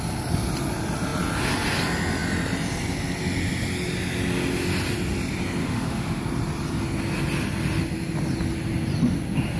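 Steady low rumble of a moving vehicle's engine and road noise, with a faint whine that rises and falls around one and a half seconds in and a brief knock near the end.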